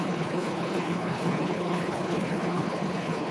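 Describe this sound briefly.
Steady hum inside a TTC Flexity Outlook streetcar standing at a stop: the car's ventilation and electrical equipment running, with a few low steady tones.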